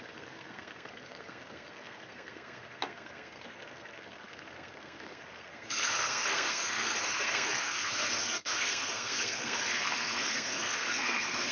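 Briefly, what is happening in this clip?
Homemade belt sander running, with long stretches of loud rasping hiss as wood pieces are pressed against the moving sanding belt.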